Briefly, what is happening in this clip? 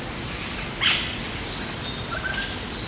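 Steady high-pitched insect drone of tropical forest ambience.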